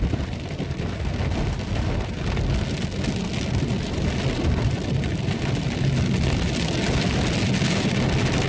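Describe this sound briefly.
Rain beating on the windshield of a moving car, heard from inside, over the steady rumble of the car and its tyres on the wet road.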